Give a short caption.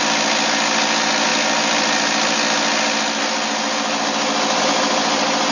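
Kubota V2203 four-cylinder diesel engine running steadily.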